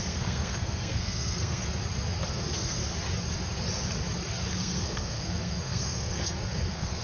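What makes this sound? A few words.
insects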